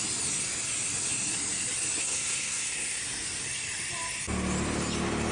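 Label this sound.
spray can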